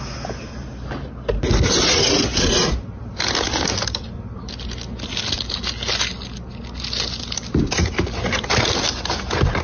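Crinkling and rustling of crumpled packing paper and cardboard parts boxes being rummaged through in a shipping box, in bursts from about one and a half seconds in, with a few sharp clicks as packages are handled.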